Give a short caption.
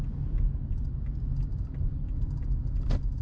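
Low, steady rumble of a car's engine and tyres heard from inside the cabin with the windows up, with a few light clicks.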